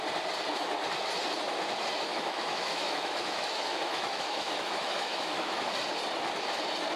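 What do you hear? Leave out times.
Freight train of bogie tank wagons passing close at speed: a steady noise of wheels running on rail.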